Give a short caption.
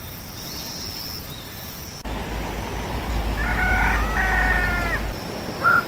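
Roosters crowing.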